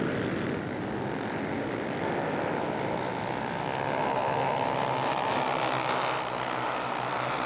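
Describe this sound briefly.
A pack of Honda CB 300R racing motorcycles, with single-cylinder four-stroke engines, running together at high revs.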